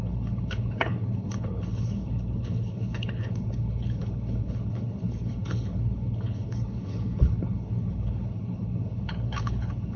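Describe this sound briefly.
Hand-tool work on a portable generator's alternator: scattered small clicks as a nylon zip tie is pulled and snipped with cutters and the plastic end cover is fitted.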